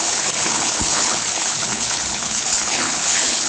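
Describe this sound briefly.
Onions and capsicum frying in oil in a wok, sizzling.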